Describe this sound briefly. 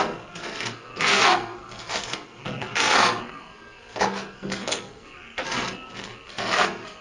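Small steel spatula scraping tile adhesive along the edge of a freshly set ceramic wall tile, in about a dozen short, irregular scrapes.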